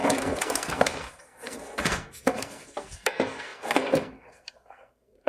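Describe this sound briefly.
Screwdriver backing T10 Torx screws out of a plastic headlight housing, in many short spells with brief pauses between them.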